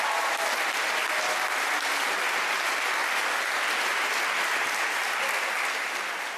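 Crowd applauding and cheering, with a few whoops at the start and some single claps standing out, slowly fading out near the end.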